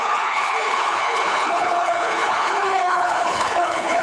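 Crowd cheering and shouting, many voices at once.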